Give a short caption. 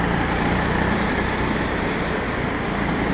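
Small petrol engine of a rental go-kart heard from on board while driving a lap, its pitch rising and falling as the throttle opens and closes through the corners, with steady rumble from the kart.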